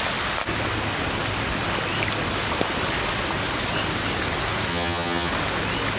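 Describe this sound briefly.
Steady rain falling on a wet road, a continuous hiss.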